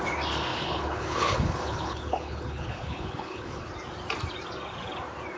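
Birds calling faintly over a steady low hum, with a few light ticks.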